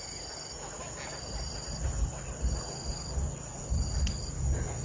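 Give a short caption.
Insects.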